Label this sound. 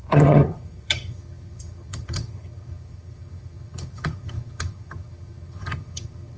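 kitchen items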